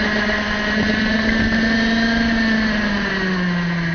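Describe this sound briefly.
Small single-cylinder two-stroke kart engine at full throttle.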